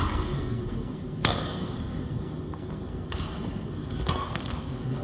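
Badminton rackets striking a shuttlecock during a rally: three sharp hits, the first about one and a half seconds in and the loudest, echoing in a large sports hall.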